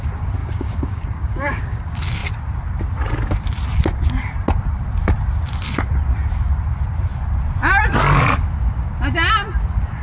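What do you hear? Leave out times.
Grass being pulled up by hand: a series of short, sharp tearing snaps, with a steady wind rumble on the microphone.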